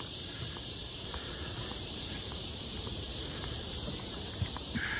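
Steady high-pitched chorus of insects in tropical forest, with faint footsteps ticking along a boardwalk about twice a second.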